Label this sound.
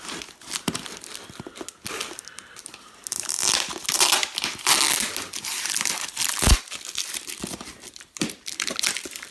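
plastic wrap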